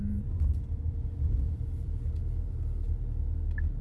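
Car cabin noise while driving: a steady low road-and-engine rumble. Near the end a regular light ticking begins, about three ticks a second.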